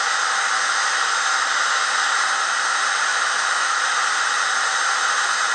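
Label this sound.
heat gun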